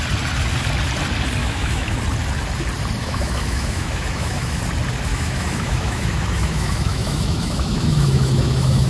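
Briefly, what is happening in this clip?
Garden pond waterfall splashing and trickling steadily over rocks.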